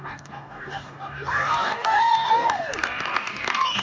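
Several people shouting and cheering in high, excited voices, growing louder about one and a half seconds in as a flag football play develops.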